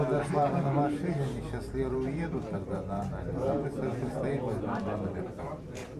Bratislava-Petržalka, Slovenská republika - At the Alien Police Department II
Queueing at Bratislava's Alien Police Department
Bratislavský kraj, Slovensko, European Union